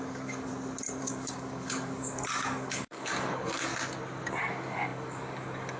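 Hand tools working on an engine: short metallic clicks and clinks of a spanner on nuts and bolts, in scattered groups, over a steady low hum.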